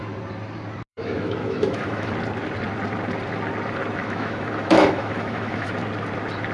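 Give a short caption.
Metal spatula clanking and scraping against a metal kadai as a thick vegetable khichuri is stirred: a number of separate knocks.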